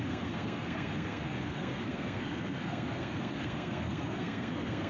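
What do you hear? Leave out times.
Steady rushing of a fast-flowing river's current.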